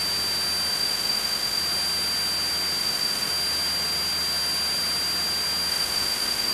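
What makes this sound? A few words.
radio static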